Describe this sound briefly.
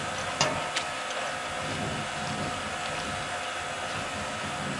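Boat motor running steadily at low speed, a constant low rumble with a faint held whine above it and a few light clicks.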